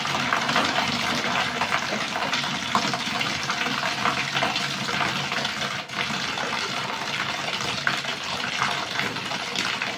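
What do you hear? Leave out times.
Running water pouring steadily into a plastic basin.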